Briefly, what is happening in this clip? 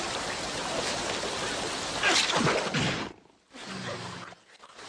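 A fast river rushing steadily over rocks.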